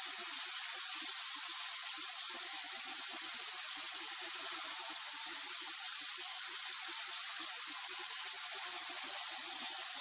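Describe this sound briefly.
Airless paint spray gun hissing steadily as it sprays paint onto a wall.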